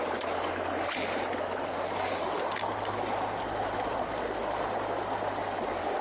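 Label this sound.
wind and water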